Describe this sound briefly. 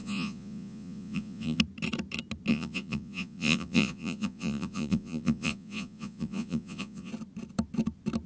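Metal dental hook scraping and picking at a Blue Yeti microphone's metal grille to dig out crushed meringue, heard right at the microphone.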